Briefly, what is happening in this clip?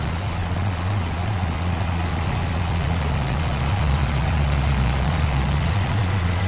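Three Ferrari engines in turn.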